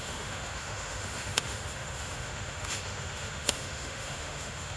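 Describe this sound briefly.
Steady low rumble with a few sharp clicks.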